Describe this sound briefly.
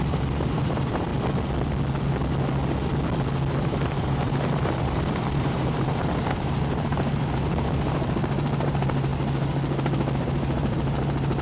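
Helicopter engine and rotor heard from inside the cabin in flight: a loud, steady drone with a strong low hum.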